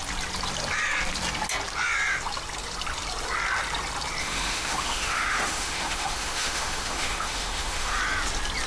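A bird calling several times, short harsh calls spaced a second or two apart, over a steady low rumble.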